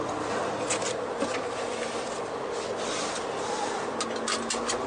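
Steady hum of a Volvo VNL 860 truck running in low-speed motion, heard inside the cab. About four seconds in, a quick run of sharp clicks and taps.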